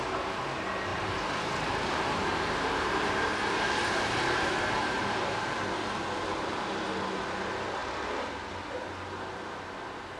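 A vehicle passing outside: a broad noise that swells to its loudest about halfway through, then fades away.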